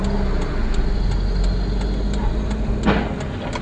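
Steady road and engine rumble heard from inside a moving car, with one sudden sharp bang about three seconds in: a car ahead colliding and spinning out.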